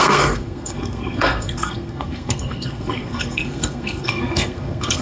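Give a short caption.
Close-up eating sounds of spicy squid jjamppong ramyeon and chewy rice cakes being chewed, with many small wet clicks.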